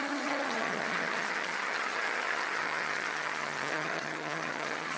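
Audience applauding steadily, many hands clapping together in one even wash of sound.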